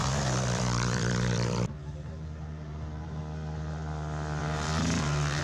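Rally dirt bike engine at high revs as the bike passes close on a gravel road, cut off abruptly about one and a half seconds in. A second dirt bike's engine is then heard, quieter at first and growing louder until it is close near the end.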